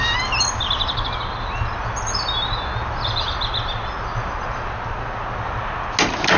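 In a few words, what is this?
door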